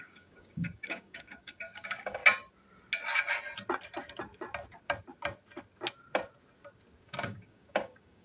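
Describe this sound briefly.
Irregular small clicks, taps and knocks of hard plastic toy train parts and a screwdriver being handled and fitted together, with a few louder knocks spread through.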